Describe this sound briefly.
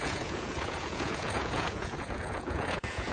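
Diesel-hauled passenger train from a CNR CKD Dalian locomotive passing at close range: steady rumble and rushing noise with wind buffeting the microphone.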